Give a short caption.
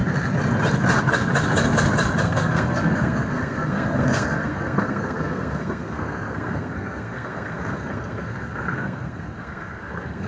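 Steam roller under way towing a living van.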